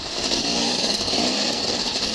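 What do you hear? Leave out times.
Enduro motorcycle engine running onboard on a rough gravel track, swelling with the throttle several times, with knocks and rattles from the bike over the stones.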